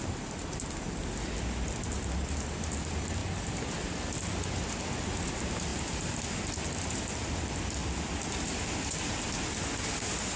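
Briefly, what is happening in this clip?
Steady light rain falling on paving.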